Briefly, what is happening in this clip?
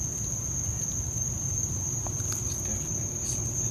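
Crickets chirring at night, a steady high-pitched drone, with a few faint clicks.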